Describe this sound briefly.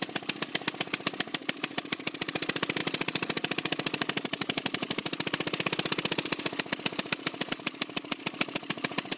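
Two-stroke Evinrude engine of a circa-1920 Merry Garden Auto Cultivator running, a fast, even train of firing pops that grows louder and quieter in several long swells.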